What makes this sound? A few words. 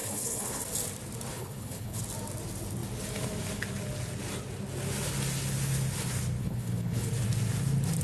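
pouring rice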